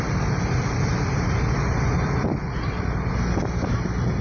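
Steady engine and road noise of a moving vehicle, with a few brief knocks past the middle.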